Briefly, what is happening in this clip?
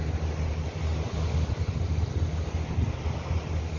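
Wind buffeting the microphone in a steady low rumble, over the wash of the sea along the shore.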